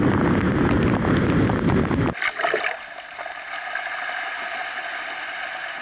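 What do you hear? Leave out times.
Hurricane-driven surf breaking, with strong wind buffeting the microphone.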